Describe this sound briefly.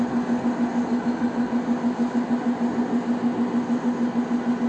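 Diesel engine of a standing track-maintenance train idling.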